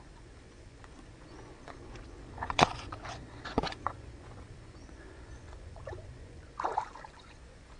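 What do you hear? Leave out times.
Shallow water splashing and sloshing in a few short bursts as hands move through it.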